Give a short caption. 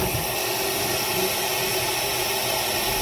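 Steady hiss of a jeweller's soldering torch flame heating a silver ring while solder is worked into a void in the shank.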